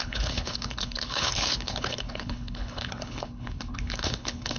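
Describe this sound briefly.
Foil wrapper of a Pokémon trading card booster pack crinkling and being torn open by hand.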